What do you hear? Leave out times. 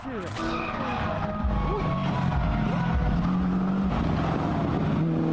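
Engines of drifting vehicles revving hard, their pitch repeatedly climbing and dropping.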